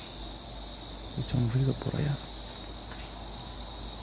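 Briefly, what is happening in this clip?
Crickets trilling steadily at a high pitch.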